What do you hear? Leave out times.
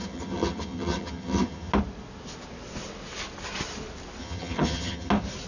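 Handling noises from a metal milling spindle assembly on a plywood bench: a cloth rubbing over it and about half a dozen sharp, scattered knocks as it is turned and set down on the wood.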